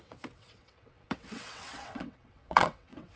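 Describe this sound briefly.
VHS cassettes in cardboard sleeves being handled.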